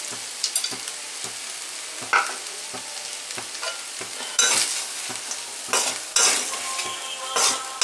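Peanuts dropping into a kadai of fried rice, then a perforated steel spatula scraping and clanking against the pan as the rice is stirred, about eight sharp strokes over a steady frying sizzle.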